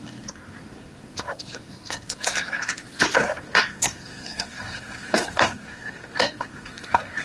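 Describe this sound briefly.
Paper instruction sheets and a booklet being handled and leafed through.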